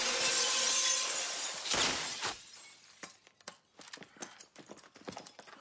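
A loud crash of breaking glass lasting about two seconds as an armed team bursts into an office, then a second sharp crash about one and a half seconds in, followed by a quick scatter of knocks and footfalls from boots and gear.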